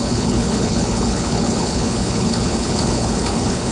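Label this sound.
mechanical hum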